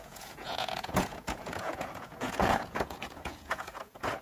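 Plastic toy packaging being opened: a clear plastic blister cover prised off a plastic tray, giving a few scattered clicks and crinkles, the loudest about two and a half seconds in.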